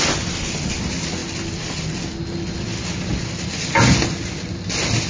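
Treadmill running: a steady hiss with a faint low hum, swelling briefly at the start and again about three and a half and four and a half seconds in.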